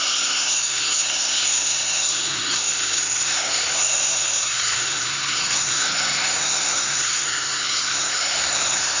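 Xiaomi Mijia Tonfon cordless drill, set to drill mode, boring into a thick block of wood until the bit is buried to its full length. The motor whine runs steadily, and its pitch sags and picks back up several times as the bit bites under load.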